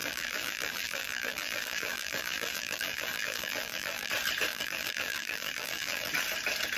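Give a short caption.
Ice cubes rattling hard inside a Boston shaker, a metal tin fitted over a pint glass, being shaken vigorously to chill a cocktail.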